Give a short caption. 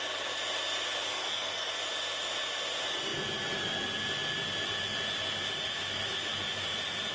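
Fein KBM 50 Auto magnetic core drill running under automatic feed, cutting a 50 mm hole in steel plate with a core cutter: a steady motor whine.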